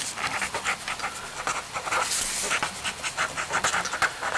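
A pen scratching on paper in quick, irregular strokes as words are handwritten.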